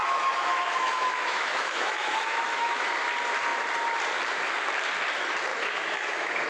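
Audience applauding steadily with many hands clapping, echoing in a tiled hall. A couple of long held notes stand out over the clapping in the first half.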